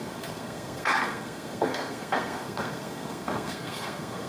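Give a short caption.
Intermittent sharp knocks and clinks of wooden dowel rods and quarter-round strips being handled against the aluminium extrusion of a homemade mesh-stretching frame, about eight in all.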